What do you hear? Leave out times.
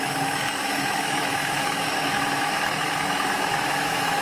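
Scattered clicks and rattles of handling.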